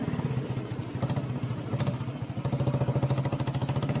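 Motorcycle engine running with an even, regular beat that quickens toward the end as it revs up.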